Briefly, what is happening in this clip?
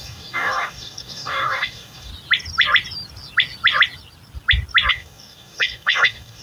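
Common quail calling: short calls repeated in quick groups, over and over, with a fainter high twittering behind them and two sharp clicks along the way.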